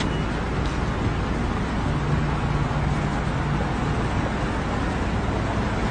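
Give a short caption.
Road traffic and a vehicle engine running close by, a steady rumbling noise.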